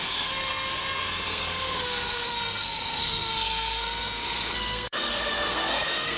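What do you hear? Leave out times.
Electric rotary polisher with a foam pad running at speed, buffing car paint: a steady high whine whose pitch sags briefly a couple of times.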